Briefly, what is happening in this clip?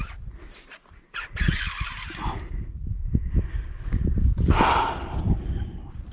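Handling noise in a plastic kayak while a heavy hooked fish is played on rod and reel: irregular knocks, rustles and rumbles.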